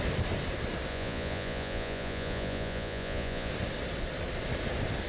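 Steady rush of wind and wet-road noise from a motorcycle ridden at speed in rain, with tyres running through standing water and spray.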